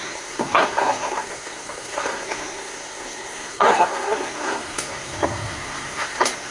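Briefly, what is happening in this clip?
Plastic spatula knocking and scraping against a large metal frying pan as tortillas are turned in hot oil, in irregular clicks and knocks.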